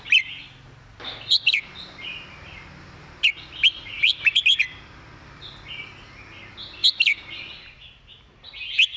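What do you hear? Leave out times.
Red-whiskered bulbul singing.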